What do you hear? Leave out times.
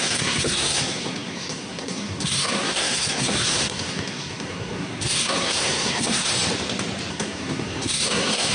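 Pneumatic reinforcing-mesh welding machine running.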